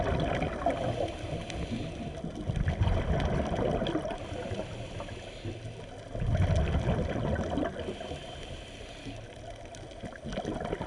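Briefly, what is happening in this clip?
Scuba diver's regulator underwater.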